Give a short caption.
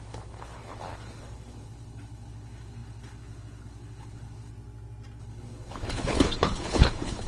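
A low steady hum.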